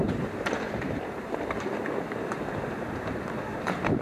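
Roller hockey play: a steady rushing of inline skate wheels on the rink surface, with a few sharp clacks of sticks and puck.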